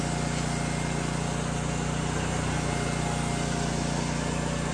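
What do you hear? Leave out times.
Barreto walk-behind trencher's engine running steadily at high speed while the trencher digs a trench in soil, with a thin steady whine above the engine note.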